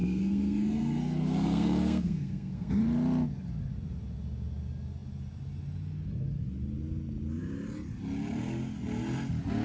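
Jeep engines revving hard on sand dunes. One long rev climbs in pitch for about two and a half seconds and breaks off, a short rev follows, and from about seven and a half seconds in there is a run of quick rev bursts, up and down, as a Cherokee spins its tyres in the sand.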